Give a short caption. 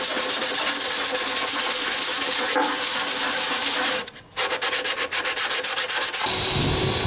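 Sandpaper rubbed by hand over a plywood frame in quick, even back-and-forth strokes.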